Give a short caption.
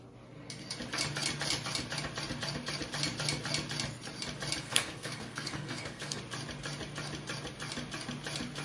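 Kingmax GC0302 industrial sewing machine stitching vinyl.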